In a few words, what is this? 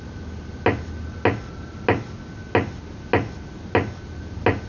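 ticking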